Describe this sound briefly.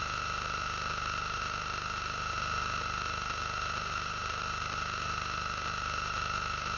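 Steady hiss with a constant high-pitched whine and a ladder of overtones above it, unchanging, with no distinct events.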